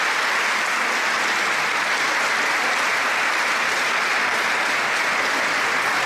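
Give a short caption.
Audience applauding.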